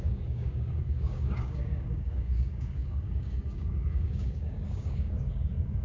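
Steady low rumble of a passenger ferry under way at sea, with faint voices in the background.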